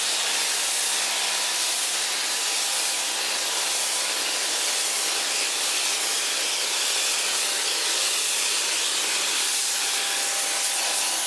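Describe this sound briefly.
Kärcher electric pressure washer running and spraying, a loud steady hiss of the water jet over the motor's hum.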